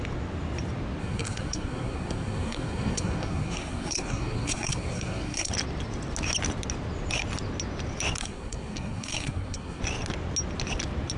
Sound effects > Other mechanisms, engines, machines
Chain and padlock 250607 05h40ish Albi
Subject : A thick chain and padlock attached to the stone near Albi's hydroelectric station. Date YMD : 2025 06 07 (Saturday). Early morning. Time = 05h40 ish Location : Albi 81000 Taarn Occitanie France. Hardware : Tascam FR-AV2, Rode NT5 with WS8 windshield. Had a pouch with the recorder, cables up my sleeve and mic in hand. Weather : Grey sky. Little to no wind, comfy temperature. Processing : Trimmed in Audacity. Other edits like filter, denoise etc… In the sound’s metadata. Notes : An early morning sound exploration trip. I heard a traffic light button a few days earlier and wanted to record it in a calmer environment.
2025, 81000, Albi, City, Early, Early-morning, France, FR-AV2, hand-held, handheld, Mono, morning, NT5, Occitanie, Outdoor, Rode, Saturday, Single-mic-mono, Tarn, Tascam, urbain, Wind-cover, WS8